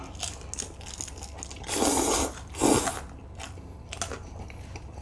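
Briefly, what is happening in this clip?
Close-up eating sounds.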